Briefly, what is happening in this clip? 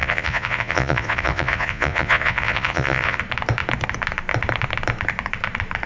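Continuous fast typing on an EVO80 custom mechanical keyboard fitted with Keygeek Oat switches on a polypropylene (PP) plate. It makes a dense, even patter of keystrokes, which the Oat switches give a softer, lower sound.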